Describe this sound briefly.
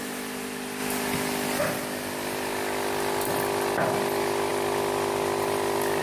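Small aquarium pump humming steadily, with water trickling in the tank.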